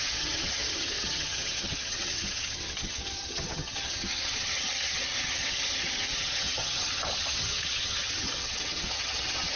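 Cherry tomatoes dropped into hot garlic oil in a frying pan set off a loud sizzle that starts suddenly and keeps going as the pan is stirred. The sizzle grows a little louder about four and a half seconds in.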